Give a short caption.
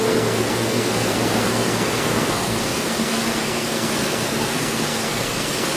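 Alstom R160A subway train standing in the station with its doors open: a steady hiss from its air-conditioning and ventilation over a low, steady hum from its onboard equipment.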